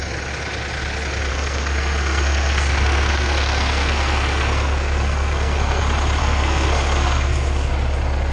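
Diesel engine of an International 4900 bucket truck running under load as it is pulled and driven out of deep mud, a steady low rumble that grows louder about one and a half seconds in and then holds.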